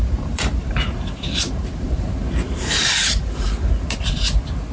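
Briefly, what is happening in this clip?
Pokémon trading cards being slid one at a time from the front of a hand-held stack to the back: faint swishes of card rubbing on card, with a few light ticks.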